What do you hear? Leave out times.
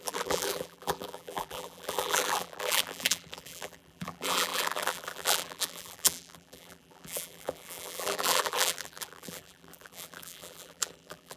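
Scratchy rubbing and scraping of paperboard as a packaging tray's walls and end flaps are folded in and pressed down by hand, in several short spells with a few sharp clicks.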